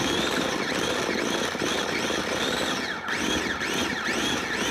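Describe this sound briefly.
Electric mini food chopper mincing ginger and garlic. After a few light clicks.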